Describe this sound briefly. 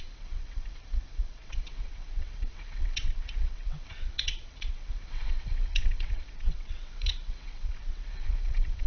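Ratchet torque wrench tightening engine bolts to torque in a cross pattern: irregular metallic ratchet clicks, some in quick pairs, over a low rumble of handling.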